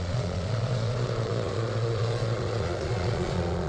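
Pure Stock dirt-track race cars' engines running hard together through a turn, a steady loud engine note whose pitch drifts slightly up and down.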